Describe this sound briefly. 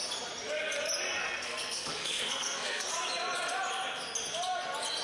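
Basketball being dribbled and bouncing on a hardwood gym floor, with players' voices calling out and echoing in the large hall.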